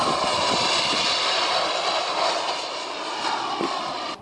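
BVM Ultra Bandit RC jet's JetCat P-180 turbine running at speed on a low pass: a loud jet rush with a whine that slowly falls in pitch. Near the end it cuts off abruptly to a much quieter sound.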